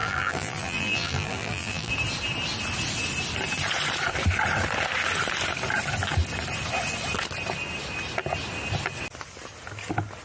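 Tall wet grass and leaves rustling and brushing against the camera as it is pushed through thick vegetation, with many crackles and snaps of stems. It becomes quieter for the last few seconds.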